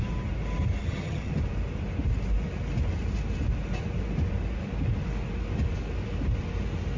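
Low, uneven rumble in a car's cabin, with small irregular bumps, while the car waits at a drive-through window. A faint short beep sounds about a second in.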